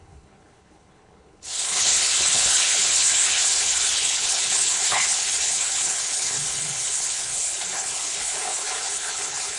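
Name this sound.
frying food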